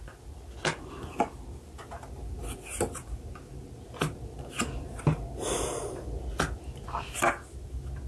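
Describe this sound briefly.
A deck of Gypsy Witch oracle cards being handled and shuffled by hand.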